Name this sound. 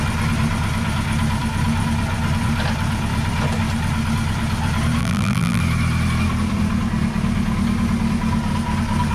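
motorcycle engine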